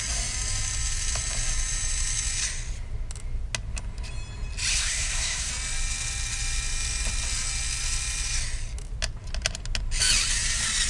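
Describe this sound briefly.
Handheld electric screwdriver unscrewing laptop hinge and DC jack screws.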